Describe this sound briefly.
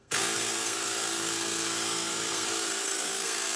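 Milwaukee cordless power tool with a 12 mm socket running on a rear brake caliper bolt in three runs.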